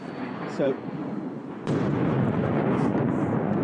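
A missile detonation: a single sharp blast a little under two seconds in, followed by a loud, sustained rolling rumble. Before it, a rising noise.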